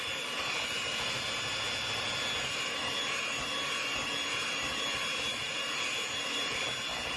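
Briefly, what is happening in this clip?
Electric hand mixer running steadily with a high whine, its beaters churning mashed sweet potato, butter and flour in a bowl.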